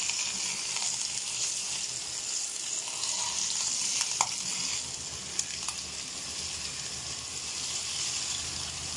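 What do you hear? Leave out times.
Hot oil sizzling on a steamed whole chicken in a steel pot, poured over it to give the steamed bird a roasted finish.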